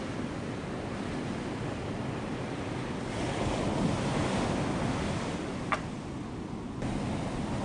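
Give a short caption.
Steady rushing noise, like surf, swelling and easing slowly, with a few faint clicks.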